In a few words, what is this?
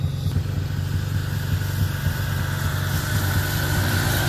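snowmobile engine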